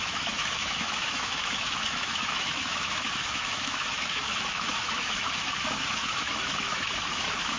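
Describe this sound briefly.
Shallow stream water running and trickling over rocks in a stone-lined channel.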